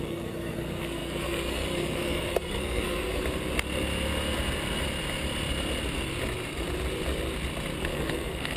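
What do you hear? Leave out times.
Small trail motorbike engine running under way, heard from the bike itself, its note rising and falling as the throttle changes, over a steady rumble with a few short knocks.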